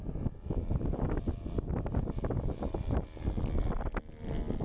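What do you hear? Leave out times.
Wind buffeting the microphone, loud and gusty throughout.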